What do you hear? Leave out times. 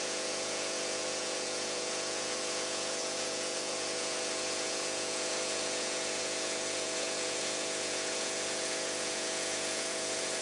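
Vibratory bowl feeder running, a steady buzz with the rattle of small hinge bushings shaking along the bowl.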